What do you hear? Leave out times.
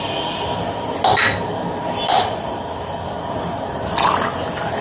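Water poured from a steel tumbler into a glass jar of sliced carrot, beetroot and spices.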